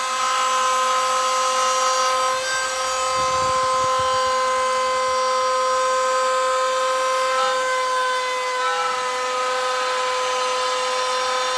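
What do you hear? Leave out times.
Trim router used as the spindle of a homemade CNC machine, running with a steady high whine as its bit mills a slot into a wooden board.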